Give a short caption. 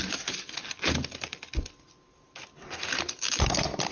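Folded colour-paper origami spinning tops being handled on a plastic-covered tabletop: paper rustling and crinkling with irregular taps and scrapes.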